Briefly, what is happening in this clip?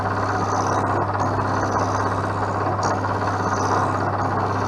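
Vertical milling machine running steadily with a low motor hum.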